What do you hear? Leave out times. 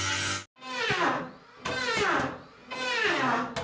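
Hand-held electric power tool running, its whine wavering in pitch.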